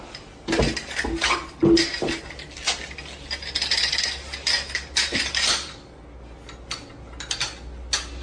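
Irregular sharp clicks and rattling clatter of a small hard object being handled. They come thick for about six seconds, then thin out to a few scattered clicks.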